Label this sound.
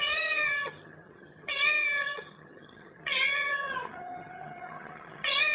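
cat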